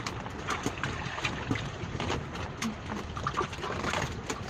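Water lapping against a small wooden outrigger boat, with scattered light knocks and creaks from the bamboo fish trap and the boat's planks, and a short low creak near the end.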